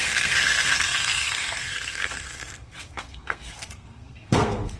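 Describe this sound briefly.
Angle grinder with a flap disc grinding water buffalo horn, its motor pitch dipping briefly under load.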